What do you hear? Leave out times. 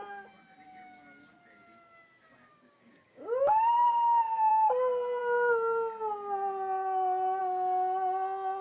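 Dog howling, set off by fire truck sirens. It gives two long howls.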